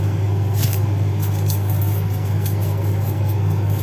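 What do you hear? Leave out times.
A steady low hum, with faint irregular clicks and scrapes of a small knife peeling small red onions by hand.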